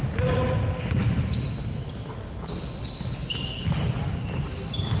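Basketball shoes squeaking in short high chirps on the indoor court floor as players run and cut, with a basketball bouncing a few times over the low rumble of the hall.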